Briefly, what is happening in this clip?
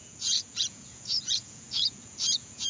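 Nestling songbirds begging for food.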